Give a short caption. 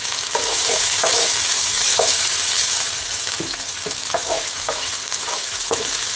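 Diced onion and garlic sizzling in hot olive oil in a non-stick frying pan.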